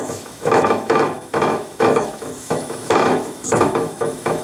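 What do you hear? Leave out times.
A hand pressing and tossing a piece of buttermilk-soaked chicken in flour in a stainless steel bowl.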